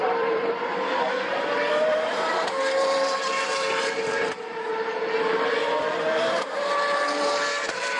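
Racing car engines at high revs: a loud, steady, high-pitched engine note that rises in pitch briefly about one and a half seconds in, around six and a half seconds in and near the end, with more than one engine heard at once at times.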